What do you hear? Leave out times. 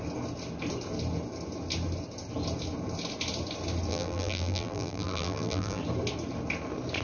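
Hot starch water pouring and trickling out of a tilted metal rice pot as freshly cooked rice is drained, a steady flow with small irregular splashes.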